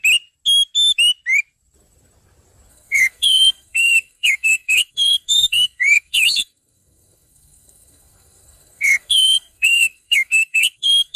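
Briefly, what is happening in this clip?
Oriental magpie-robin (kacer) lure call.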